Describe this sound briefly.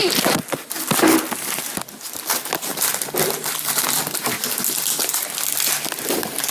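Crinkling and crackling of a Ritz cracker box and its wrapper being handled and opened, with many sharp, irregular clicks.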